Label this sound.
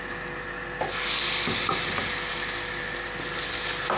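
sizzling butter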